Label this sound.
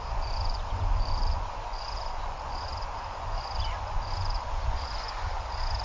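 insect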